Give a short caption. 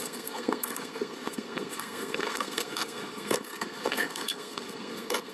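Ratchet with a 13mm socket undoing the nut on the alternator's battery-cable terminal: irregular light metallic clicking, with a few louder clicks.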